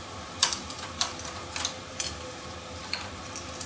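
A few sharp, scattered clicks and taps from a hot grilled oyster shell as it is pried open, over a steady low hum.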